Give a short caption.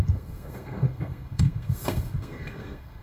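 Scattered light metallic clicks and taps of a Noctua NH-U12S DX-3647 cooler's steel mounting bracket knocking against the LGA 3647 socket's threaded rods as it is fitted, not yet seating.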